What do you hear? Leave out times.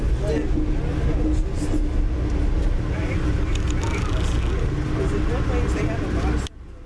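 Inside a moving passenger train: the steady low rumble of the car rolling on the rails, with a constant hum and scattered light clicks and rattles.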